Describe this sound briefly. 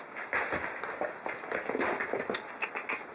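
Five-week-old puppies scuffling on bedding in a whelping box.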